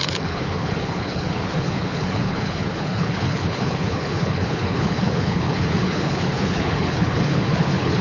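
Distant steam locomotive D51 498 and its train approaching, a steady low rumble that slowly grows louder, with a brief high tone at the very start.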